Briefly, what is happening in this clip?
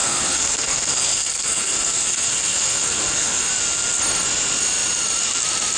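MakerBot Replicator 2 3D printer at work: a steady fan hiss with a faint, slightly wavering whine from the stepper motors as the extruder head moves back and forth.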